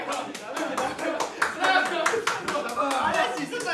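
Rapid hand clapping, several claps a second, mixed with excited laughing and shouting voices.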